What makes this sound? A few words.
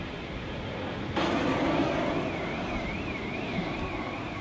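waterfall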